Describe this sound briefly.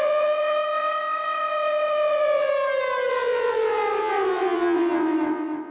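Civil defense siren sounding the danger alarm.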